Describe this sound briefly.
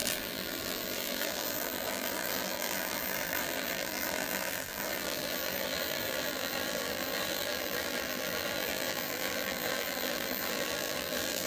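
Handheld gas cartridge blowtorch burning with a steady hissing rush as its flame is played over a plastic car bumper.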